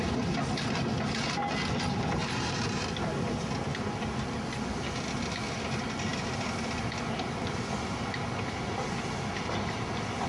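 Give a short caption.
Chinese C2 0-8-0 narrow-gauge steam locomotive moving slowly past.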